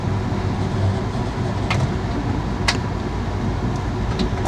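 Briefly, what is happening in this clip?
Interior of an Amtrak Amfleet I passenger coach in motion: a steady low rumble of wheels on rail, with several scattered sharp clicks.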